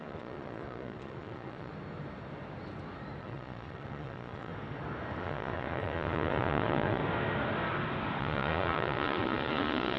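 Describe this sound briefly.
Airbus A330-300's twin Rolls-Royce Trent 700 turbofans at takeoff thrust.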